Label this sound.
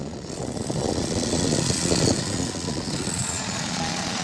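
tractor engine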